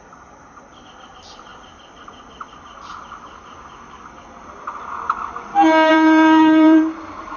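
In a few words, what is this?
train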